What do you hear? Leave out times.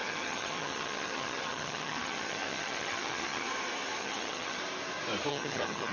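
Handheld hair dryer running steadily while blow-drying hair: an even rush of air with a steady hum underneath.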